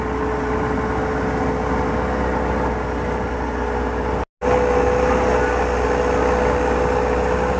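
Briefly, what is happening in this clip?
Long-tail boat's engine running steadily under way, heard from on board.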